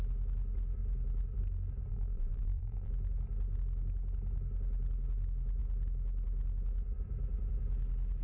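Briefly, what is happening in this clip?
Quad bike (ATV) engine running steadily at cruising speed, heard from a camera mounted on the moving quad, with a heavy low rumble.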